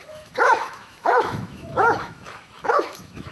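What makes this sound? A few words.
dog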